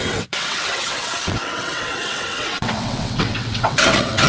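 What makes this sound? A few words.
cutting torch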